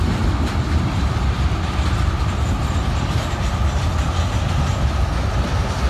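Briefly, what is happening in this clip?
Freight cars of a Norfolk Southern train rolling past: a steady low rumble and rattle of steel wheels on the rails.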